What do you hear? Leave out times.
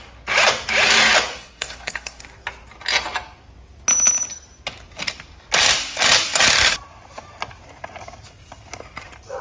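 Rusty motorcycle parts being handled and taken apart: bursts of metal clatter, clicks and scraping that come and go, with short quiet gaps between.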